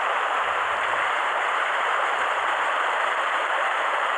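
Steady rush of river water spilling over the stone partitions of a trout-pond section, the stream running high.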